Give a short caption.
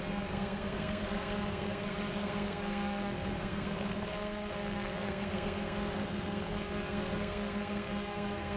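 DJI Phantom quadcopter's electric motors and propellers, heard close up from the camera on the drone: a steady multi-toned whine whose pitch drifts slightly up and down as the drone manoeuvres.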